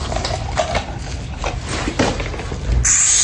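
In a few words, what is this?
air hiss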